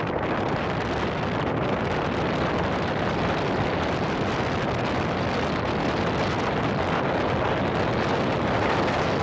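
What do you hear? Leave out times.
Steady wind noise on the microphone of a camera mounted on a BMW motorcycle riding a gravel road, with the bike's engine running underneath.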